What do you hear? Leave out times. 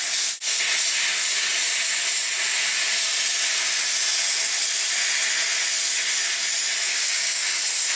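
Harbor Freight plasma cutter cutting through a steel I-beam flange, its arc and air jet giving a loud, steady hiss.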